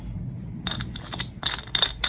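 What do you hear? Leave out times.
A steel bolt with a rubber washer being screwed by hand into the threaded neck of an aluminium cream-charger bottle, stoppering it. It gives a couple of sharp metallic clinks.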